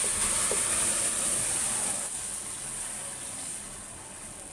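Hot oil with fried onions and spices sizzling and hissing loudly as boiled beef and its broth are poured into the pot; the sizzle starts at once and slowly dies down as the liquid cools the oil.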